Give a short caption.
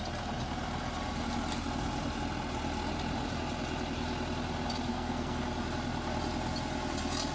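Caterpillar D3K crawler dozer's diesel engine running steadily under load as the blade pushes soil and rocks, with scattered short clicks and clanks through it.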